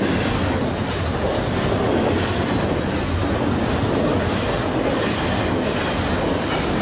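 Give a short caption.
Double-stack intermodal freight train's well cars rolling past, a steady rumble with the wheels clicking rhythmically over rail joints.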